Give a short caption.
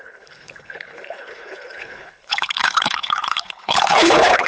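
Snorkeling water sounds: gurgling and bubbling water.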